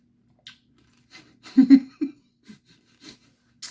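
Someone chewing a gummy Nerds Rope candy with the mouth close to the microphone: scattered wet smacks and clicks, and a louder cluster about two seconds in that includes a short voiced hum.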